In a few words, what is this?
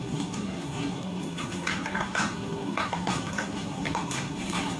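spoon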